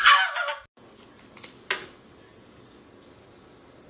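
A short, loud, high-pitched cry lasting under a second, then a steady low hum with a sharp click about two seconds in.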